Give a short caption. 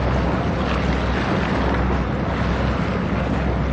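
Low steady engine drone of a passing general cargo ship, under a constant rush of wind on the microphone and water noise.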